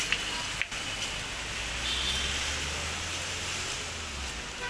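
Street traffic noise, with a motor vehicle's low engine rumble passing from about two seconds in until about four and a half seconds in.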